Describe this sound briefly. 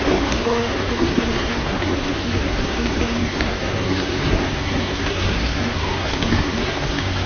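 Steady heavy rain falling.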